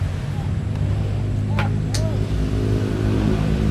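A motor vehicle engine running nearby, a steady low hum that grows louder after about a second, with two sharp clicks close together about two seconds in.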